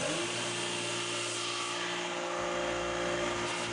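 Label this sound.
floor sander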